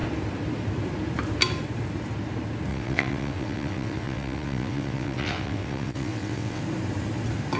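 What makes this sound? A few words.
stirring food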